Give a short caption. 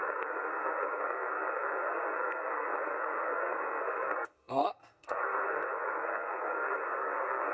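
Steady hiss of static from a Yaesu FT-450 transceiver receiving on CB channel 27, cut off sharply above and below like a narrow radio passband, with no voice coming through.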